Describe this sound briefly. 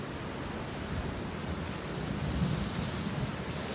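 Steady rain falling.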